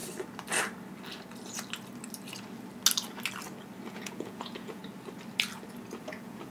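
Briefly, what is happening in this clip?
Close-up eating of boiled crawfish.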